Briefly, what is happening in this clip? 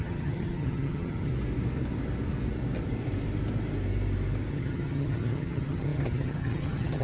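Off-road SUV engine running under load as it pushes through dense brush, heard from inside the cabin.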